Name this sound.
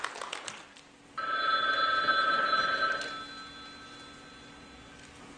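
telephone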